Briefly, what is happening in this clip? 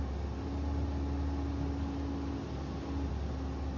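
Diesel engines of an excavator and a dump truck running steadily while stone is loaded.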